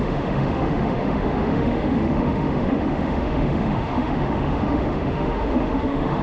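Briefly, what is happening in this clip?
Passenger train running at steady speed, heard from inside a carriage: a continuous rumble of wheels on rails.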